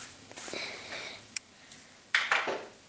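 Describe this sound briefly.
Painting tools being handled at a wooden easel: faint scraping strokes.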